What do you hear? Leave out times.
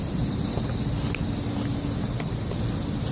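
Insects trilling in the grass, a faint steady high-pitched chorus in an even pulsing rhythm.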